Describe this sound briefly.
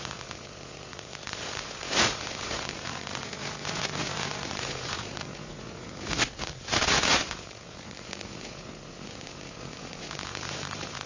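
Hiss and static of an analog 5.8 GHz FPV video downlink, broken by about ten sharp crackling bursts of static as the radio signal breaks up, over a faint steady low hum.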